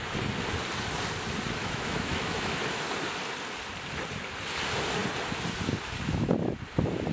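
Small waves washing onto the shore, with wind buffeting the microphone in low rumbling gusts that grow stronger near the end.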